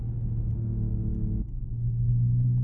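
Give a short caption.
BMW E46 330xi's 3.0-litre straight-six with eBay headers and a muffler delete, heard loud inside the cabin while driving: the exhaust note climbs in pitch as it pulls, falls away at each gear change or lift, and holds steady between, several times over.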